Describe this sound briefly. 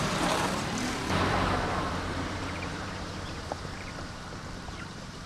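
Water sloshing and trickling in a steel bowl as dressed quail pieces are washed by hand.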